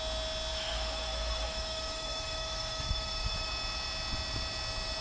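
A mobile scissor lift's electric hydraulic pump unit running with a steady hum as it raises the platform.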